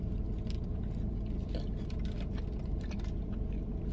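Close-up biting and chewing of a juicy cheeseburger: many small, irregular wet clicks and squishes of chewing. Under it runs a steady low hum in the car.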